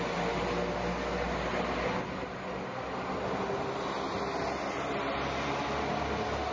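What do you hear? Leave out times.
West Midlands Railway Class 172 Turbostar diesel multiple unit passing close by at low speed. Its underfloor diesel engines give a steady hum over the rumble of wheels on the rails.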